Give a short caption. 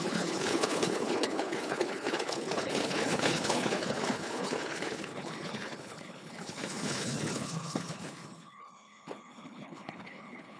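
LEGO Passenger Train 7938 running on plastic track, heard from a camera car riding on the train.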